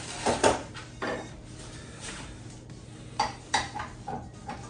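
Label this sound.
kitchenware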